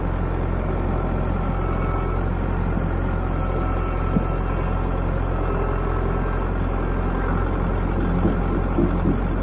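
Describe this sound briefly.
Kubota MX5400 tractor's four-cylinder diesel engine running steadily at low speed.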